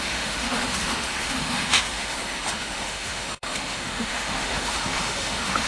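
Steady rushing noise like running water, with a single sharp clink about one and a half seconds in. The sound cuts out for an instant a little past halfway.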